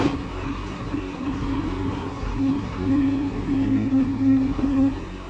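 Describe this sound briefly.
JCB 3DX backhoe loader's diesel engine running steadily.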